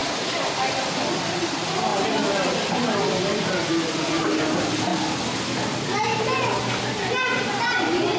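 Indistinct background chatter of people, children's voices among it, with no one speaking close to the microphone.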